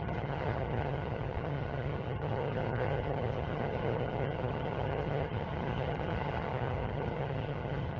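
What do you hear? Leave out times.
Steady running noise of a JR 681 series limited express electric train heard from inside a passenger car: a continuous rumble of wheels on rail with a faint steady hum over it.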